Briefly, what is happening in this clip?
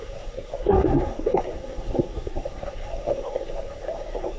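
Muffled underwater sound picked up through a submerged camera's waterproof housing: water sloshing and gurgling.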